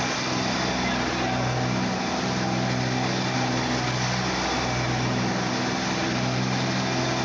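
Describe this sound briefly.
Yanmar F20 compact tractor's diesel engine running steadily as the tractor drives around, the engine speed shifting a little now and then.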